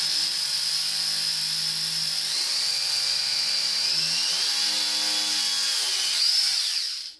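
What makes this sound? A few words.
electric drill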